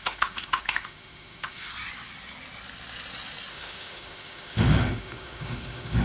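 A spoon beating eggs in a small bowl, clicking rapidly (about seven strikes a second) for the first second; then the beaten eggs go into the hot pan and sizzle steadily. Two dull thumps sound near the end.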